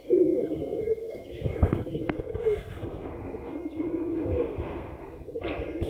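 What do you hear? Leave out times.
Domestic pigeons cooing over and over in low, warbling calls.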